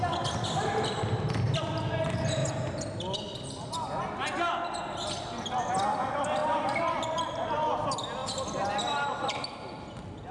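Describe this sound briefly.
Live court sound of a basketball game: a ball bouncing on the hardwood floor, with players' indistinct shouts and calls.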